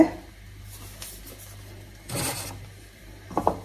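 Hands working poori dough in a glass bowl: a short rubbing rustle about halfway through, then light taps and knocks against the glass bowl near the end.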